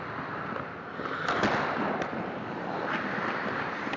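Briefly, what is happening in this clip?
Ice hockey play close to the goal net: skates scraping and carving on the ice, with a steady run of sharp clacks and thuds from sticks, puck and contact around the net.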